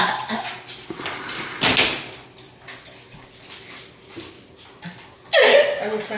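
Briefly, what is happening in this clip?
German Shepherd whining.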